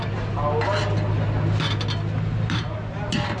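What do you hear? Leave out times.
Metal serving spoon clinking and scraping in a large aluminium cooking pot, with a steel pot lid and ceramic plates clanking as food is dished out.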